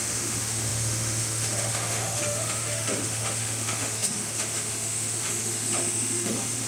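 Diesel engine of a transit concrete mixer truck running steadily with a low drone. A few light knocks come around the middle.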